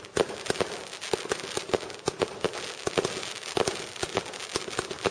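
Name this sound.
fireworks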